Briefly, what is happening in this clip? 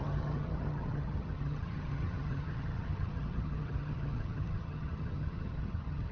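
Dodge Ram pickup driving slowly and turning, heard from inside the cab: a steady low engine and road rumble with a few faint clicks.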